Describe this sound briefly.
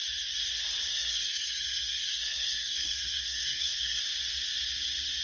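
Cicadas buzzing in one steady, unbroken high-pitched drone that neither rises nor falls.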